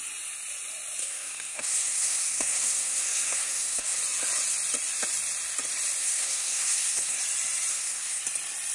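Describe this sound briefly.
Flat beans, potatoes, carrots and green chillies sizzling in hot mustard oil in a steel karahi, with a metal spatula scraping and tapping the pan as they are stirred.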